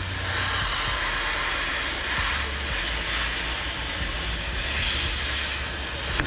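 Cutting torch hissing steadily as it burns through rusted, seized rear shock-absorber bolts on a semi truck, over a low rumble, with a short click near the end.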